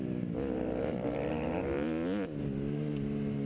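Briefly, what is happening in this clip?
Dirt bike engine ridden hard on a dirt track, revving up and dropping back through the gears so that its pitch climbs and falls over and over, heard from the rider's helmet camera.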